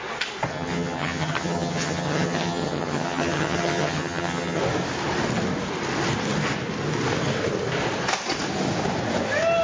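Skateboard wheels rolling and carving around a skatepark bowl: a steady rumble with occasional sharp clacks of boards.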